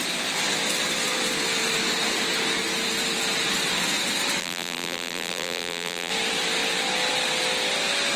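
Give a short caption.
Machinery of a breakfast-cereal extrusion line running steadily, a loud even mechanical noise with a faint wavering hum underneath.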